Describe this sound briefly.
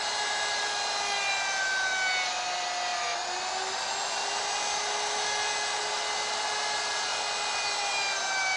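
DeWalt DW618 router running with a dovetail bit, cutting half-blind dovetail sockets in a walnut board. Its steady whine sags briefly in pitch several times as the bit takes load plunging into each template finger.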